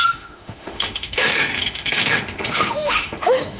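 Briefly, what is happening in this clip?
A dog giving a few short whines and yips, with scattered sharp knocks.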